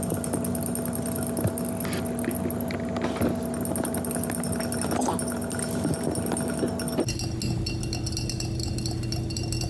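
Metal spoon stirring sugar into hot water in a glass mason jar, giving light, irregular clinks against the glass as the sugar dissolves.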